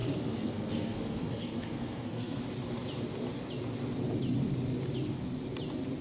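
A bird repeating one short, falling chirp at an even pace, about three every two seconds, over a steady low rumble of wind in rural outdoor air.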